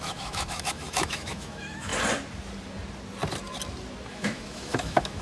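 Knife cutting and scraping through stingray meat and skin on a plastic tarp: a run of small clicks and wet rasps, with a louder rasp about two seconds in.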